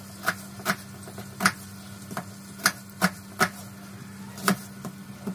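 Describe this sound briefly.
Kitchen knife cutting onions into large wedges on a plastic cutting board.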